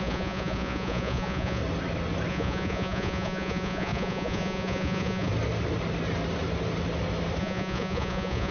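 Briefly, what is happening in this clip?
Parked coach bus idling beside its open door: a steady low engine hum with one constant tone, over a general noise of voices and movement.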